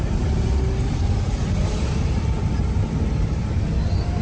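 Steady engine and road rumble inside a moving car's cabin, with tyres running on a wet road.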